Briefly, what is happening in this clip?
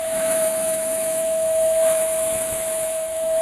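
Indian Railways WP-class 4-6-2 steam locomotive hissing steam from its cylinder drain cocks.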